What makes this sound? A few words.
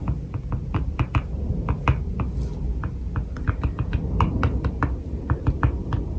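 tool tapping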